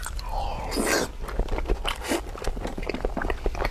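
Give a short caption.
Close-miked chewing and biting of raw salmon sashimi, with many short mouth clicks and smacks throughout.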